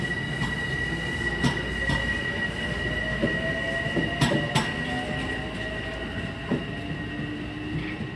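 Metro-North electric commuter train moving past the platform, giving a high steady whine with a second tone above it and a lower tone that climbs slowly midway. Sharp clacks of wheels over rail joints stand out around one and a half and four seconds in.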